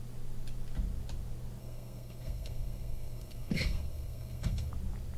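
A single short, sharp sound about three and a half seconds in, over a steady low hum and faint scattered clicks.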